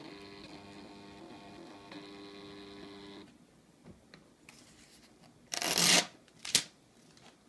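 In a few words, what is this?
receipt printer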